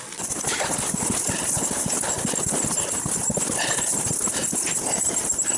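Footsteps of a hiker walking on a mountain path, with gear and the handheld camera jostling: an irregular run of short knocks and clicks, several a second.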